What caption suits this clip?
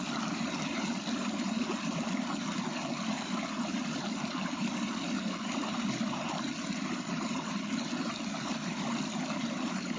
The water hits rocks when going down the hill
current, stream, waterfall